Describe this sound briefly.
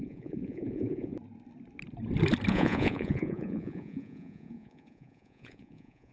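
Scuba diver breathing underwater through a regulator.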